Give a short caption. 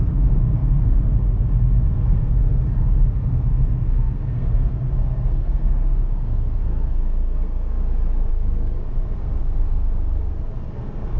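A car driving along a road: a steady low rumble of tyre and engine noise.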